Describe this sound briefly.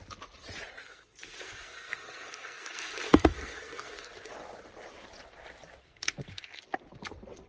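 Water and wet gravel sloshing.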